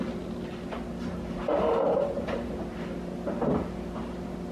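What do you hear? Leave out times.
Wooden furniture handling in a room.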